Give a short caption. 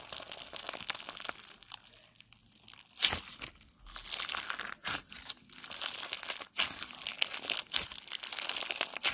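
Clear slime packed with clear and brightly coloured beads being squeezed and kneaded by hand, giving a dense crunchy crackling and clicking that comes in waves with short pauses.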